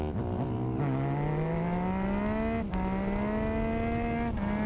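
Yamaha FZ-09's 847 cc inline three-cylinder engine under acceleration, with a 15-tooth front sprocket giving shorter gearing. The revs climb, drop at an upshift about a second in, climb again, hold steady, then fall off as the throttle closes near the end.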